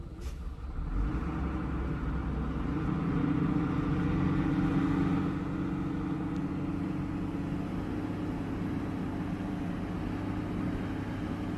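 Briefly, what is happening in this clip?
Diesel engines of heavy trucks working slowly uphill under load, a truck towing a tronton truck loaded with an excavator up a steep climb.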